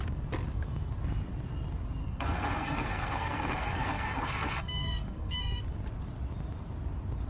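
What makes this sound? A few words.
receipt printer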